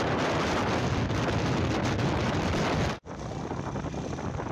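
Wind blasting the microphone on a moving motorcycle, over the running engines of motorcycles. About three seconds in it cuts off suddenly to a quieter stretch of the same ride, with engine hum and less wind.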